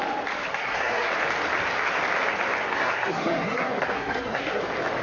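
Audience applauding steadily, dense clapping from many hands.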